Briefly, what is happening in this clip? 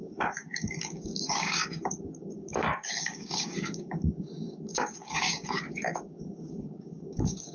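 Chef's knife cutting through the crisp crust of fried chicken on a wooden cutting board: a crackling crunch with each cut.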